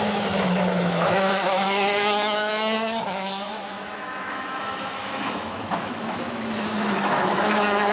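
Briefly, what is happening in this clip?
Citroën DS3 WRC rally car's 1.6-litre turbocharged four-cylinder engine revving hard, its pitch climbing in repeated rising sweeps through the gears and dropping back when the driver lifts, over several passes.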